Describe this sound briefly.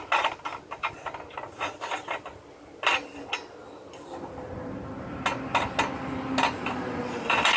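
Metal spoon clinking and scraping against a steel muffin tin as a small blob of molten aluminium is tipped into one of its cups: a run of light clicks and taps.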